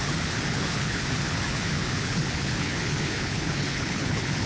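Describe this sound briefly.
Fountain jets spraying and splashing down into their pools: a steady, rain-like rushing hiss.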